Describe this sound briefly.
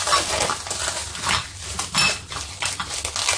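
Plastic film crinkling as it is peeled off small bowls.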